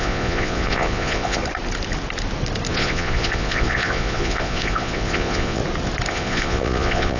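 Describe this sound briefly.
Muffled underwater ambience heard through a submerged camera: a low, steady water rumble with irregular clicks and pops scattered throughout.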